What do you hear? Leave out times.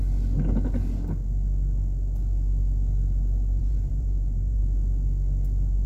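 Toyota Camry SE idling, heard from inside the cabin as a steady low hum, with a few soft rustling swells.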